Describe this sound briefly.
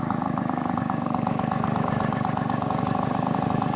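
Early-1950s Jacobsen Lawn Queen reel mower's small two-stroke engine, run on a 16:1 oil premix, running steadily with a rapid even beat on its first start after sitting unused.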